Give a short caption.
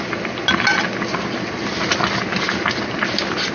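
A red plastic spoon stirring leafy greens and gourd pieces in a stainless steel pot of vegetable soup.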